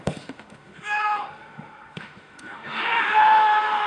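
A football struck hard, one sharp thump about a quarter of a second in. A short shout follows, then from about three seconds in loud, sustained shouting from several players as the shot goes in for a goal.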